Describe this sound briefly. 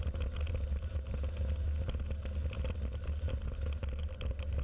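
Steady, loud wind rumble on the microphone of a handlebar-mounted camera as a mountain bike rides a rough dirt track. Frequent rattles and clicks come from the bike and the camera mount jolting over the ground.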